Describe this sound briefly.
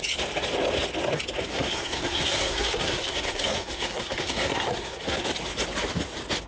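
Black plastic parcel wrapping crinkling and tearing as it is slit with a box cutter and pulled off a cardboard box, a steady run of rustles and crackles.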